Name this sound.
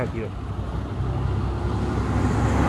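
motorcycle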